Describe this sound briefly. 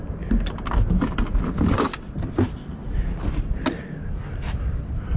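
Jayco Swift camper trailer's side door and its latch being worked by hand: a string of clicks and knocks.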